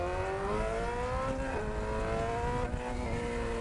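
BMW S1000 sportbike's inline-four engine accelerating hard through the gears. The pitch climbs, drops at an upshift about one and a half seconds in, climbs again, and dips at another shift near the end, with wind rushing over the helmet-level microphone.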